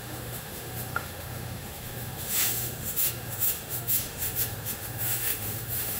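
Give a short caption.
Yellow wooden graphite pencil sketching on drawing paper.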